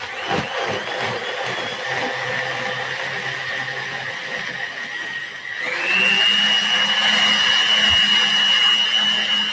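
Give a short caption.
Blender running, churning water and coloured paper scraps into pulp slurry for papermaking.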